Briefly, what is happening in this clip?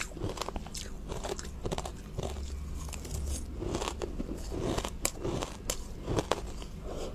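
Close-miked crunching of crushed ice being chewed, with dense crisp crackles and snaps throughout.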